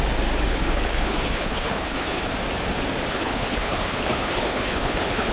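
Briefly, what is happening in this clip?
Rushing water of a stream tumbling over small cascades.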